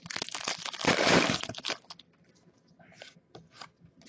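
Trading-card pack wrapper crinkling and crackling as it is handled and opened, lasting about two seconds and loudest about a second in, followed by a few light clicks of cards being handled.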